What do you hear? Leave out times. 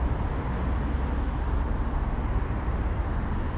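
Busy city road traffic.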